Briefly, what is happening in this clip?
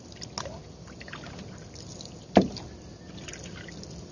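Canoe being paddled on calm water.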